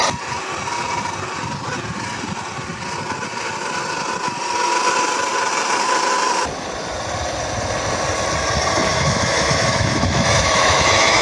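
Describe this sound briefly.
Radio-controlled Traxxas TRX-4 scale crawler running off-road, with the whine of its brushed 550 21-turn electric motor and gearbox over the noise of the drivetrain and tires.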